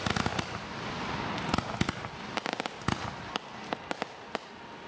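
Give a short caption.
Aerial fireworks bursting: a rapid run of sharp bangs and crackles in several clusters.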